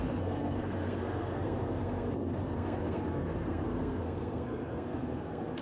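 Heat gun running with a steady blowing hiss as it warms wet epoxy resin.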